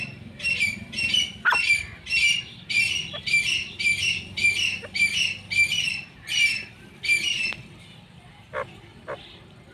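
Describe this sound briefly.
Grey francolin calling.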